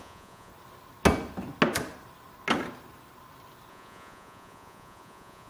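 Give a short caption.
Hard knocks of a steel pipe wrench being handled and set against a PVC fitting held in a bench vise.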